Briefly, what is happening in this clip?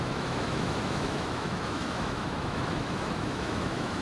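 Steady rush of airflow and motor-and-propeller noise picked up by the onboard camera of a radio-controlled Edge 540 aerobatic model plane in flight, with a faint high whine.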